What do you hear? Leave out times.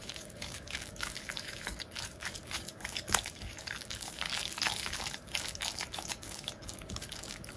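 Silicone spatula stirring chopped boiled egg and mayonnaise in a glass bowl.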